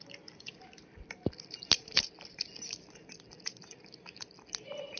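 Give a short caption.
A small puppy lapping milk and chewing soaked food from a stainless steel plate: irregular wet clicks and smacks.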